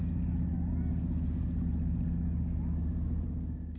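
A steady low droning hum, unchanging in pitch, that cuts off suddenly near the end.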